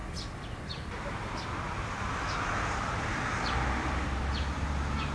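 Short high chirps of Eurasian tree sparrows, about one a second, over the noise of a passing vehicle that swells and fades through the middle, with a low rumble near the end.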